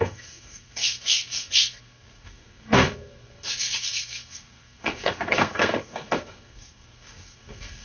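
Handling noises: a few short rustles, then one sharp knock with a brief ring about two and a half seconds in, followed by more scattered rustling and clatter.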